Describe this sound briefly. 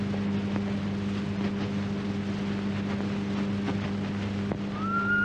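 Steady low hum with hiss and crackle from an old optical film soundtrack.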